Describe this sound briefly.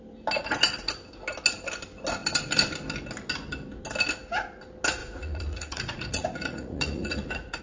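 A spoon stirring in a drinking glass, clinking rapidly and repeatedly against the glass as sharbat powder is dissolved.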